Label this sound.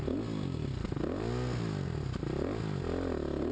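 motorcycle engine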